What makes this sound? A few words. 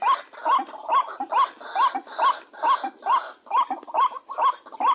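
waterhen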